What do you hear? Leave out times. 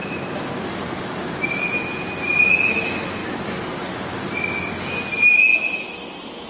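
Towing carriage of a ship-model test tank running along its rails.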